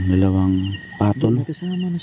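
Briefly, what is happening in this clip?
Crickets chirping in a steady repeating rhythm.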